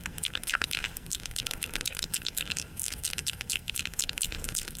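Close-miked ASMR trigger sounds: a quick, irregular run of crisp little clicks and scratchy ticks, many a second, from hands and a make-up brush worked right at the microphone.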